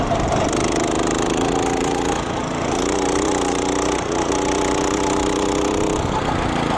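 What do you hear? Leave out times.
Go-kart's small single-cylinder engine, heard right beside it, revving up and down lap after lap.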